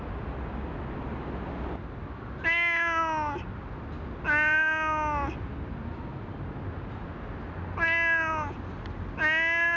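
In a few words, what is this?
cat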